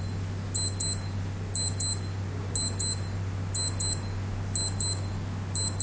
Alarma Reloj Casio
Alarm on a Casio Watch
Joaco CSP
Alarm, Reloj, Watch, Alarma, Casio